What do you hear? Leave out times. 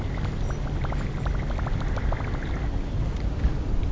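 Spinning reel being cranked on a topwater retrieve.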